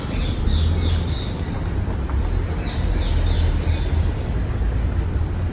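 Small birds chirping in runs of quick, short high notes, one run at the start and another about two and a half seconds in, over a steady low rumble.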